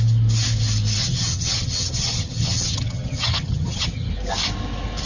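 A broom and then a flat metal scraper rasping against the inside of a round pit oven as it is swept and scraped out. The short strokes come about two a second at first, then fewer and further apart.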